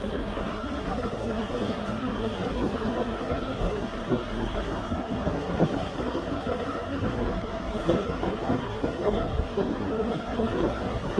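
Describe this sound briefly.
Steady, loud mechanical rumble of heavy machinery running, with no distinct knocks or changes.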